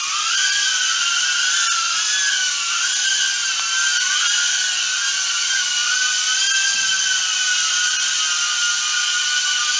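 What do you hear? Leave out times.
FuryBee F36 mini quadcopter's four tiny coreless motors and propellers whining at a high pitch as it flies, the pitch wavering up and down as the throttle and direction change.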